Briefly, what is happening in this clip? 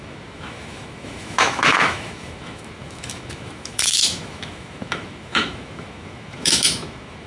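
Hand tools clinking and clattering in a few short metallic bursts.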